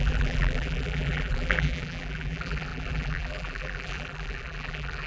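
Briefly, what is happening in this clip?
Mercedes-Benz LO-914 minibus running on the road, heard from inside the cabin.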